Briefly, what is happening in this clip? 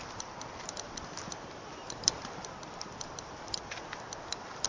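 Footsteps on a dry dirt trail.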